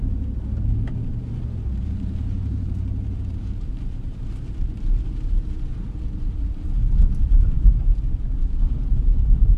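Car driving slowly, heard from inside the cabin: a low engine and road rumble with a faint engine tone early on, getting louder in the second half.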